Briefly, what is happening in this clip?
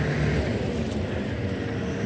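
Motor vehicle engine running near the road, its low hum drifting slowly up and down in pitch.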